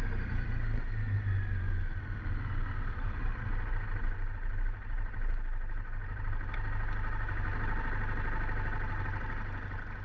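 Honda CRF250 Rally's single-cylinder engine running steadily, under a strong low rumble; it fades out near the end.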